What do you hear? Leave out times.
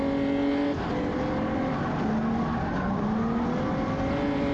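Infiniti G35's 3.5-litre V6 revving hard through a drift, its pitch climbing and holding high again and again, over continuous tyre squeal and skidding.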